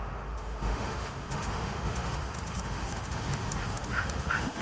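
Dogs barking and yipping, with a few short yips close together near the end, over steady background noise.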